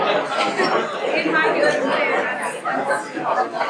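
Indistinct chatter of many people talking at once in a lecture hall while the audience waits for a talk to begin.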